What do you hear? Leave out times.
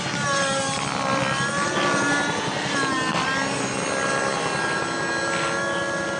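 Synergy N5C RC helicopter with a Nova Rossi REX 57 nitro glow engine flying aerobatics, its engine and rotor pitch swinging up and down with the manoeuvres.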